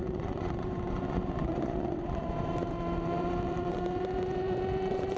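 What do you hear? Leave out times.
Honda CBR600RR inline-four with a Two Brothers aftermarket exhaust, heard from the moving bike: the engine note climbs slowly in pitch under steady throttle, easing off and stepping down at gear changes a few times, with heavy wind rush over it.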